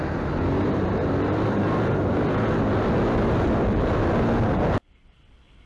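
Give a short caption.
Quad bike engine running under way.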